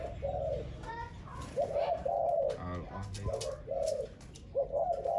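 Spotted dove cooing: low, soft coo phrases repeated about every second and a half.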